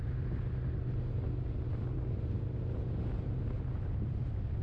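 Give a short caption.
KTM 1290 Super Duke GT's V-twin engine pulling up through the gears.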